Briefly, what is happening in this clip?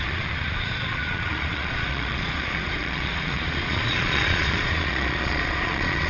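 Riding on a motorbike taxi.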